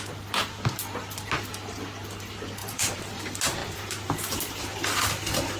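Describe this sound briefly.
Wood fire crackling in a wood-burning stove.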